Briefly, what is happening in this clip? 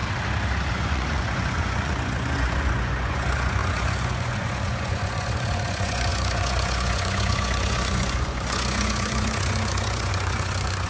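Vintage farm tractors, a blue Fordson and a grey Ferguson among them, driving past one after another at a slow steady pace with their engines running.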